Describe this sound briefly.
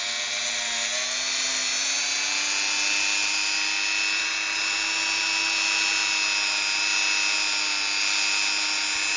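Handheld rotary tool spinning a compound-loaded cotton polishing bob against the edge of a stainless steel watch case, a steady high motor whine.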